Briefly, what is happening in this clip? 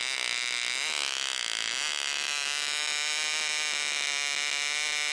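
1973 Fox 29 glow-plug model engine running unmuffled on a test stand, spinning a 9x6 propeller at about 7,500 to 8,000 rpm: a loud, high-pitched buzz whose pitch wanders as the high-speed needle valve is adjusted.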